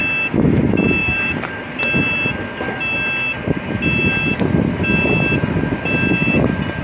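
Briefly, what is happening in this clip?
Railway level-crossing warning bell ringing in a steady, evenly spaced beat while a train of passenger carriages rolls slowly over the crossing. The wheels rumble and clatter on the rails, with several louder clunks.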